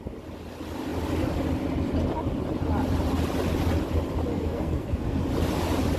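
Passenger ferry under way: its engine drones steadily underneath water rushing past the hull. Wind gusts on the microphone about half a second in and again near the end.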